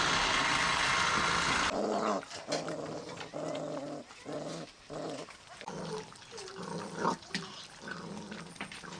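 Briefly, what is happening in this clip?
Rottweiler puppies growling in short, repeated rumbles while they chew raw fish.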